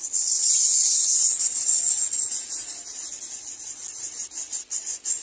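Greater coucal nestlings begging with a dry, high-pitched raspy hiss of rapid pulses. It starts suddenly under half a second in, is loudest for about two seconds, then goes on weaker and in broken bursts.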